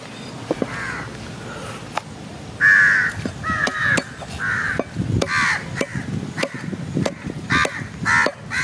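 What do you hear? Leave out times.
Heavy cleaver chopping through chicken into a wooden stump block.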